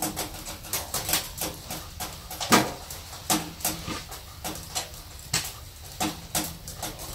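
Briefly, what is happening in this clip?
Bulsajo pellet stove burning on its sixth heat setting.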